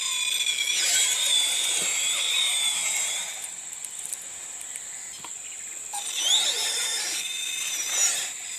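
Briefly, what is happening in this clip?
RC rock crawler's electric motor and geared drivetrain whining as it crawls over rock, the pitch rising and falling with the throttle.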